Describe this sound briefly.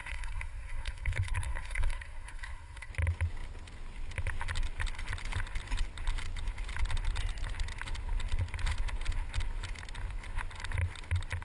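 Mountain bike riding down a rocky dirt singletrack, heard from a helmet camera: wind rumbling on the microphone and tyres on dirt, with frequent irregular clatters and knocks as the bike rolls over rocks and bumps.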